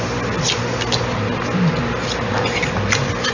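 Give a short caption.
Cardstock being folded and pressed flat by hand.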